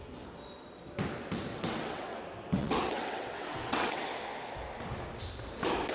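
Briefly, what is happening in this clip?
A squash rally: the ball cracks off rackets and slaps against the walls and floor.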